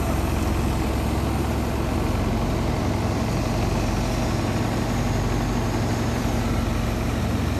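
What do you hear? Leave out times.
Belarus tractor's diesel engine running steadily under load, belt-driving a thresher whose spinning drum and blower run along with it in one continuous mechanical drone.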